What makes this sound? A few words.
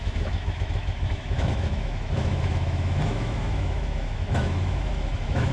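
vehicle engine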